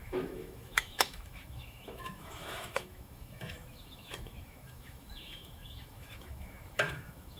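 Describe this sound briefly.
Metal tongs clicking and scraping against a kamado grill's grate as chicken wings are picked up, with a few sharp clicks scattered through.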